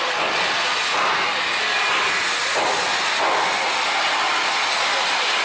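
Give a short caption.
A steady, even hiss of outdoor background noise.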